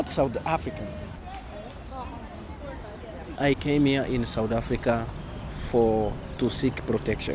Albert Park, Durban, South Africa - I'm an African....
Delphine continues his story...